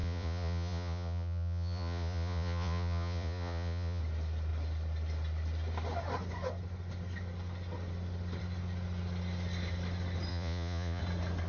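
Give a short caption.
John Deere 750J LT crawler dozer's 6.6-litre six-cylinder turbo diesel running while the machine travels, with the rattle of its steel tracks over gravel.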